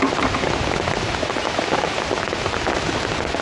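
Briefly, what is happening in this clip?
Rain falling on leaves and wet ground, a dense, steady patter of drops.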